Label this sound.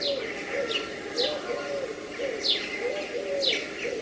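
birds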